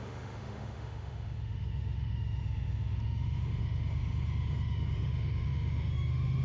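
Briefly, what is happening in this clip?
Airboat engine and air propeller running loud.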